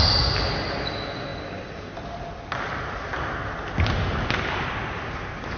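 Table tennis ball clicking and bouncing, a handful of sharp taps spaced roughly half a second to a second apart, with a brief high squeak in the first second.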